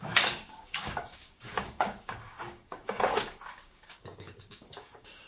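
An old wall-mounted electrical box being yanked off a wall by hand, with a series of irregular cracks, knocks and scrapes as it tears free from its tight, corroded screws and its cable is pulled along with it.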